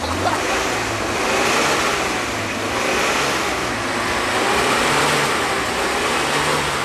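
UAZ Bukhanka van stuck in deep mud with its engine revved hard, the wheels spinning and churning mud in a steady rushing noise while the engine note rises and falls. The front axle is not driving despite four-wheel drive being engaged, so the van cannot pull itself out.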